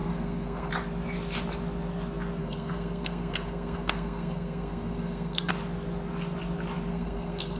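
Close-miked chewing of noodles, with wet mouth smacks and sharp clicks now and then, over a steady low hum.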